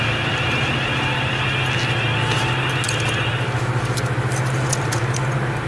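Diesel locomotives of a freight train working out of sight: a steady, loud low drone with a high whine on top that cuts off about three and a half seconds in. A few light metallic clicks sound in the middle.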